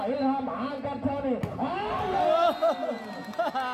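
Excited male voice calling out over a volleyball rally, with crowd noise and a steady low hum underneath. There is one sharp knock about one and a half seconds in.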